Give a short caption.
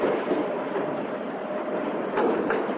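Car assembly-line din: continuous machinery noise thick with metallic clanks and knocks from bare steel car bodies and equipment.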